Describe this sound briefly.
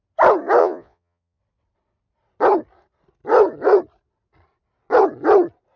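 A dog barking.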